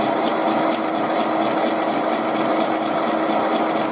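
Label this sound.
milling machine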